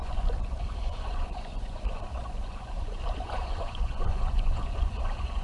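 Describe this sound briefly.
Shallow water lapping and trickling against a fishing kayak, over a low steady rumble.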